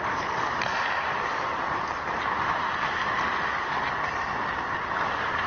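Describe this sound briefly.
Steady rushing ambient noise of an indoor ice hockey arena during play.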